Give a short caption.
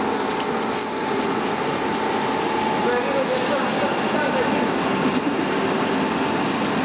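LFQ slitting rewinder machine running: a steady mechanical rush with a constant whine over it.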